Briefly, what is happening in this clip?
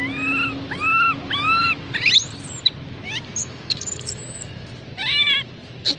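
Baby macaque crying: short, high-pitched cries that rise and fall in pitch, coming in runs of three or four with pauses between. It is a distress call for its mother's attention.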